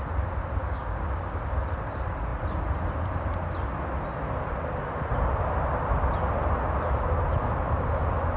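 Outdoor ambience of distant traffic hum, with short high bird chirps scattered through it. The hum swells a little about halfway through.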